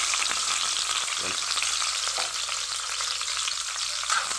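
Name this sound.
frying food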